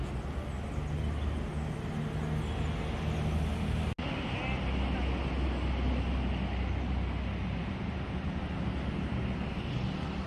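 Steady road traffic from cars going by on a street, with a low engine hum underneath. The sound cuts out for an instant about three and a half seconds in.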